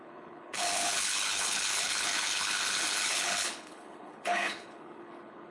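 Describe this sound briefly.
MIG welder arc crackling and sizzling as it welds a steel car exhaust pipe joint.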